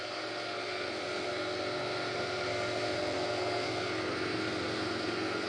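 A machine running steadily with a continuous hum, swelling a little over the first couple of seconds and then holding even.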